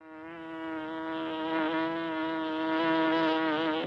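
Honey bee buzzing: one steady, slightly wavering buzz that starts abruptly and grows louder toward the end.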